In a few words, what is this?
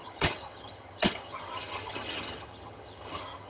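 machete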